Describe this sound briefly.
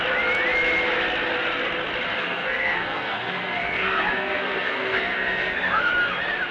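Amusement-ride crowd noise: a steady din of voices with children's high shrieks and squeals rising and falling several times.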